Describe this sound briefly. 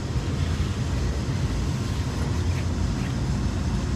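Steady low hum and rush of a running ventilation unit's fan.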